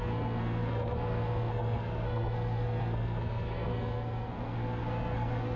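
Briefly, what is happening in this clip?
2020 Honda Monkey's 125 cc air-cooled single-cylinder four-stroke engine running at a steady cruising speed, with wind and road noise over the microphone.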